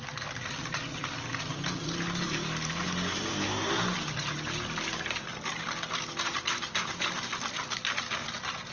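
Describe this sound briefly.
Wire whisk beating a thin liquid marinade in a stainless steel bowl, the wires clicking and scraping against the metal, over a steady low hum.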